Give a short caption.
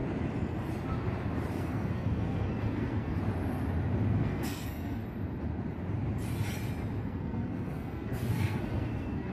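Florida East Coast Railway intermodal freight cars rolling steadily across a steel deck railway bridge, a continuous rumble of wheels on rail.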